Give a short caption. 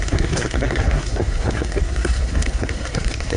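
Small gel-fuel fire burning in a folding steel camping stove, with irregular crackling and ticking, over a steady low rumble of wind on the microphone.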